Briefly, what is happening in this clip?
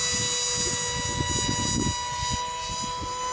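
Electric radio-controlled foam jet's motor and propeller whining as it flies overhead.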